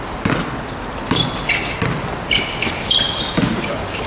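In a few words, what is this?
basketball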